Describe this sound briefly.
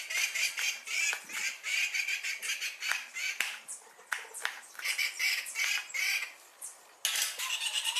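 A kitchen knife chopping and slicing on a plastic cutting board, cutting through chillies, carrot and cucumber in quick, irregular taps. Bird calls come and go in the background.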